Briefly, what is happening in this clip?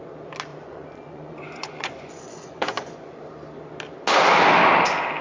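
9mm cartridges being pressed one by one into a Glock 17 magazine, a sharp click as each round seats, with the odd clink of brass on the metal shelf.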